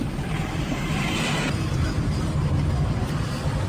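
Steady low rumble of a car's engine and tyres heard from inside the cabin while driving, with a brief rush of hissing noise about a second in.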